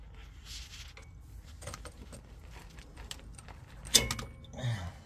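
Small metallic clinks and rattles of hand tools and hardware being handled, with one sharp metal clank about four seconds in.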